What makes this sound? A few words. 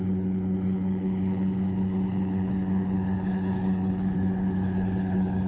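airboat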